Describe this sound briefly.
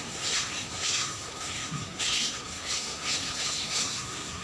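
Marker pen writing on a whiteboard: faint, irregular scratchy strokes and rubs as the words are written out.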